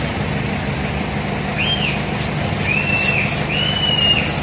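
Steady rumble of street traffic and a running vehicle engine. Over it, a bird gives three short whistled calls, each rising and falling, in the second half.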